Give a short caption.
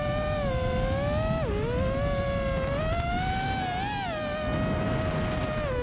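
FPV freestyle drone's brushless motors and props whining, the pitch swooping up and down with the throttle and dropping sharply several times, over a low rumbling rush.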